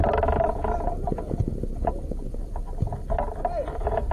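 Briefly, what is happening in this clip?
Indistinct voices in two short spells, over a low rumble with scattered knocks.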